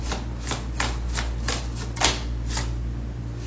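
Tarot deck being shuffled overhand: a quick, quiet run of card flicks and slaps, about three a second.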